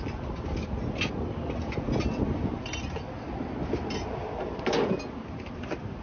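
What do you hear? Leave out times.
Rummaging in a metal dumpster: scattered knocks, clinks and scrapes as picture frames and other debris are shifted about.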